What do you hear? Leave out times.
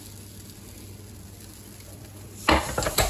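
Waffle batter sizzling faintly on the hot plate of a Waring rotating waffle maker.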